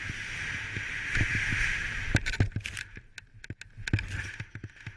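Skis running fast through deep powder snow, with wind rushing over the helmet-mounted camera's microphone and repeated knocks and thumps.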